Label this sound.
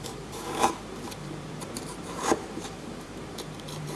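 knife cutting carrot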